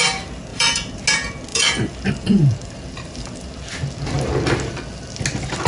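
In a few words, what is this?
knife on pan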